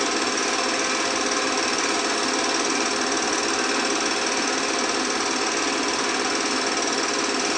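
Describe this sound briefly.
8 mm film projector running, a steady rapid mechanical clatter that stays even throughout.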